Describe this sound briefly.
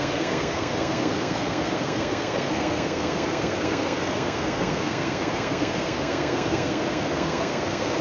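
Steady rushing of a rocky mountain stream, white water pouring over and between boulders in rapids.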